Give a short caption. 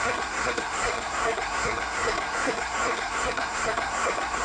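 Starter cranking the Toyota GT86's engine over and over without it catching.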